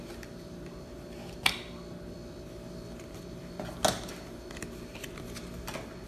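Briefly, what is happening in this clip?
Thick cardboard game cards being handled and set down on a table: a few short, sharp taps and clicks.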